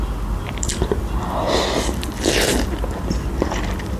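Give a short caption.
A person eating instant noodles.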